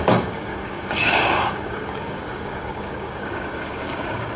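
Two chops of a cleaver on a wooden cutting board at the start, mincing carrot, followed about a second in by a brief scrape.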